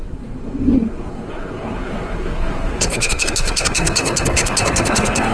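Ocean surf sound that swells steadily. About halfway through, a rapid, high-pitched chattering trill plays over it for about two seconds.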